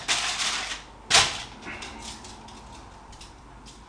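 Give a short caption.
Clinks, knocks and rattles of a metal oven tray and seasoning containers being handled while chicken breasts are seasoned.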